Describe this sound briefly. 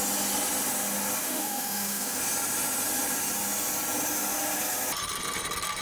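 Homemade bandsaw mill running, its band blade sawing lengthwise through an elm log: a steady machine drone with the hiss of the cut.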